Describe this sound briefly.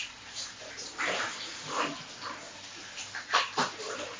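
Hair being rinsed with a handheld shower sprayer over a shampoo basin. Water sprays with a hiss, and fingers work through the wet hair in short, irregular wet squishes.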